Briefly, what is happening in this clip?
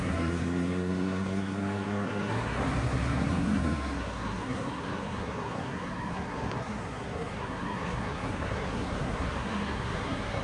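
Cars pulling away and driving past one after another, engines revving up and dropping back again and again, with tyre and road noise underneath.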